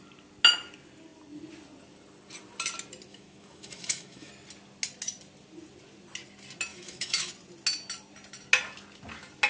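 Metal spoon stirring peanuts in oil in a metal kadai, clinking and scraping against the pan in a long string of sharp clicks. There is one loud clank about half a second in.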